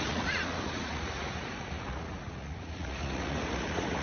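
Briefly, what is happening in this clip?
Sea waves washing onto the beach.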